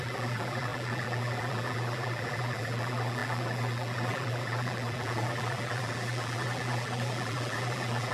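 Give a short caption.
Steady fan-like mechanical hum with a low, unchanging drone in a small room.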